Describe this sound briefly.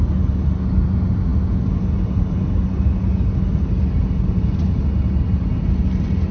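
Steady cabin noise inside an Airbus A319 descending on approach to land: a low rumble of the jet engines and airflow with a steady hum running under it.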